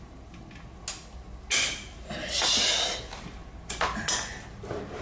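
Socket wrench with a six-point socket working the aluminium oil strainer cap on a KYMCO AK550 scooter's engine: a few sharp metallic knocks and clicks, the loudest about two seconds in, with a brief rushing hiss around three seconds in.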